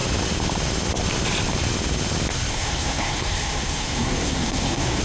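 Border collie chewing a catfish: scattered sharp crunches and clicks over a steady low background.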